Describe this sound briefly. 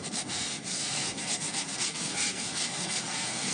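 Damp sponge rubbed over dried joint compound on drywall.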